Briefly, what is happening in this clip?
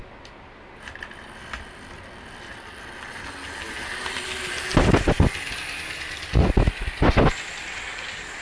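A Frateschi HO-scale model diesel locomotive running along the track.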